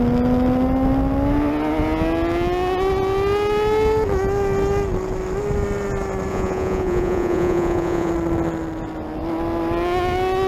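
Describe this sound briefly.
Racing superbike engine at high revs, pitch climbing in long pulls. Each pull is broken by a quick drop at an upshift, with a few short easings off the throttle before it pulls again. Wind rush runs underneath.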